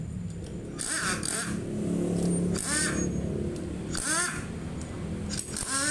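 Pneumatic impact wrench loosening camshaft bearing cap bolts on a twin-cam cylinder head: four short bursts, each with a hiss and a quick rising whine, over a steady low hum.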